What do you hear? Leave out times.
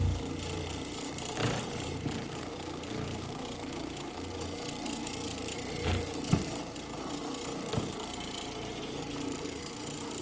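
Oreck Orbiter orbital floor machine running steadily, its pad scrubbing the carpet.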